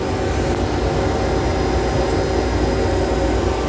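Okuma Genos L200EM CNC lathe running, a steady machine hum with several steady tones over an even hiss.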